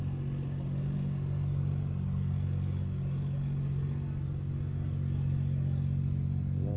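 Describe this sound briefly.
Small boat's engine idling steadily, a constant low running note.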